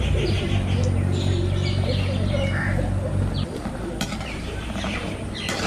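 Chhana dough pieces deep-frying in bubbling oil in an iron wok, turned with a wire-mesh strainer that clicks against the pan a couple of times in the second half, with birds chirping.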